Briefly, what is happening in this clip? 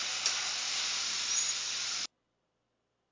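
Egg whites sizzling in a hot skillet on a gas stove: a loud, steady hiss that starts abruptly after a couple of light knocks and cuts off suddenly.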